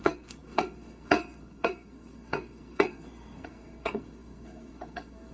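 Chef's knife sawing through a toasted flatbread sandwich, the blade knocking and scraping on the plate in a run of short sharp strokes about twice a second, growing fainter near the end.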